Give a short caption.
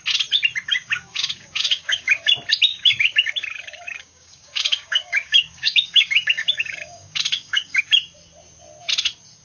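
Caged songbird singing energetically.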